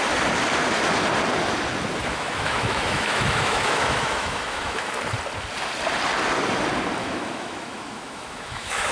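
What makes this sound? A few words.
waves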